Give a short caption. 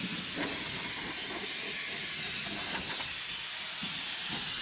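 Compressed-air blow gun on an air hose, blasting a continuous loud hiss of air to blow dust off a tractor's rear hydraulic remote couplers and hitch.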